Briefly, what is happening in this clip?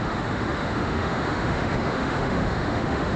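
Steady rush of wind over the microphone of a keychain camera riding on a radio-controlled twin-boom pusher plane in flight, mixed with the noise of its pusher motor and propeller.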